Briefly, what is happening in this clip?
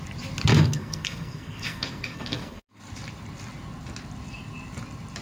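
Pot of noodles and lettuce simmering on a gas stove, a steady low hiss with scattered light clicks.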